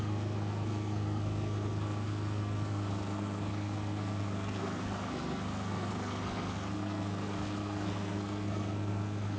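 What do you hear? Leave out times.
Multi-purpose chopper/shredder machine running steadily under load, shredding leafy green branches fed into its hopper: a loud, even mechanical drone with a strong low hum.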